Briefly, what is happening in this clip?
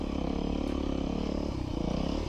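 Dirt bike engine running under way at fairly steady revs.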